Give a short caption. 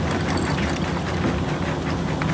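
McCloskey J40 jaw crusher running under load as it crushes concrete block and brick rubble. There is a steady heavy diesel drone, with constant clattering and knocking of rubble in the feeder and jaw.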